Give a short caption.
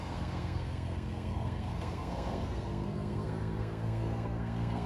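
A small boat's engine drones steadily.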